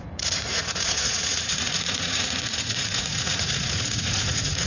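Heavy rain falling, a dense steady crackling patter that starts abruptly about half a second in after a short click.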